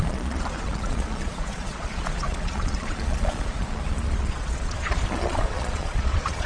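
Water of a shallow river swift running over rocks, a steady rushing with a low rumble underneath and small splashy ticks.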